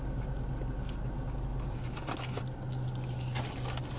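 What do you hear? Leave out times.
Steady low hum inside a parked car with its engine running.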